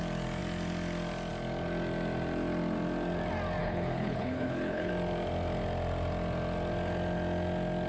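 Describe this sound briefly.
A Honda four-stroke bumper-boat motor running steadily close by, with the motors of other bumper boats running around it.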